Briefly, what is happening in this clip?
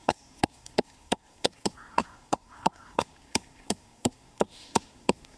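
A pestle pounding red chilies and garlic in a wooden mortar.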